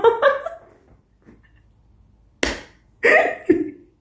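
A woman laughing in short breathy bursts that trail off within the first second; after a pause, a sharp catch of breath and another brief burst of laughter.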